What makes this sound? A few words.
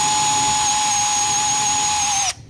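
power drill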